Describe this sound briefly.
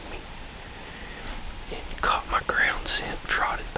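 A man whispering close to the microphone, in runs of hushed words.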